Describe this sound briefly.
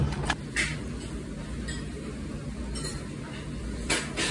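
Scattered light clinks of tableware, like dishes and cutlery being handled, over a low steady background hum.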